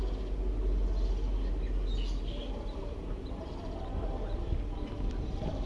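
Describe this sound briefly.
Outdoor riverside ambience: a steady low rumble of wind on the phone's microphone, with faint scattered bird chirps.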